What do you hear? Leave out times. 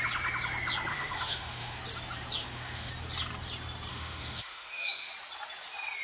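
Wild birds chirping and calling, with a few rapid trills, over a steady high insect drone that pulses at an even rhythm.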